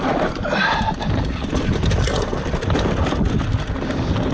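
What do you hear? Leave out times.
Mountain bike being ridden over a dirt and rock singletrack: tyres rolling on the trail while the chain and frame rattle and knock over bumps, under a low rumble of wind on the microphone.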